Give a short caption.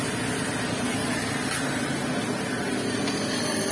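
Steady rushing noise of a stall's burner under a large pot of steaming, boiling water.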